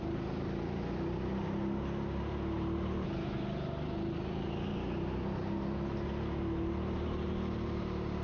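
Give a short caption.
Go-kart running at speed from on board: a steady motor drone whose pitch rises and falls as the kart slows for corners and speeds up again.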